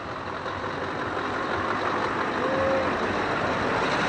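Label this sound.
truck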